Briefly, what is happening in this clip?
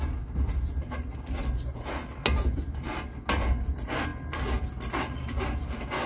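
Hands gripping and shifting along the metal rungs of playground monkey bars during hand-over-hand hanging moves.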